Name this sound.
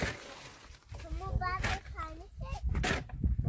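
stones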